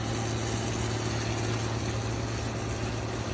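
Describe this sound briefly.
John Deere 4840 tractor's six-cylinder turbo diesel running steadily under load while powering a John Deere 7701 pull-type combine through the PTO, the combine's threshing machinery running as it harvests corn. A steady, dense mechanical hum that grows slowly a little fainter.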